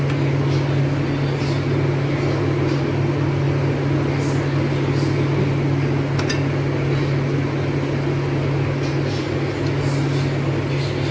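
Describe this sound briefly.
Bhallas (urad-dal dumplings) deep-frying in hot oil in a small frying pan: a soft sizzle with scattered faint crackles and pops, under a steady low mechanical hum.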